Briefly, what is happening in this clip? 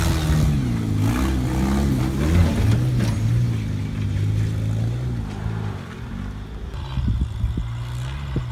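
Saturn sedan's engine running hard and revving up and down as it drives at a jump.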